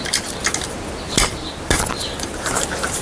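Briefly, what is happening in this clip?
Socket wrench working the 10 mm sump bolts on a Honda CBR1000F engine, cracking them loose: scattered metallic clicks and taps.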